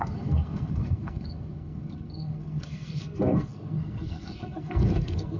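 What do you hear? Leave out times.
Car cabin road noise from a car driving slowly over a bumpy gravel street: a steady low rumble.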